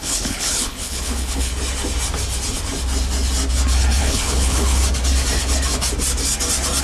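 Fingertip rubbing soft pastel into pastel paper to soften and blend it: a steady dry rubbing made of many quick strokes.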